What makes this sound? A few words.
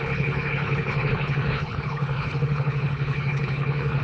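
boat engine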